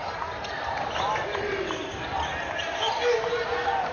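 A basketball being dribbled on a hardwood court, the bounces coming at an uneven pace over a steady murmur of voices in a large gym.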